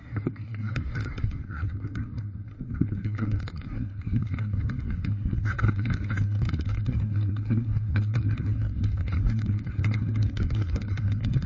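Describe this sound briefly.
Mountain bike riding fast down a dirt trail, heard from a camera mounted on the bike: a steady low rumble of knobby tyres and wind, with frequent small clicks and rattles from the trail surface.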